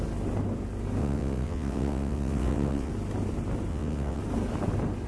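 Outboard motor of a motorboat running at a steady speed with a low, even hum, under wind on the microphone and water rushing past the hull.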